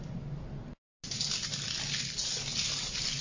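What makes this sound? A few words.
aluminium foil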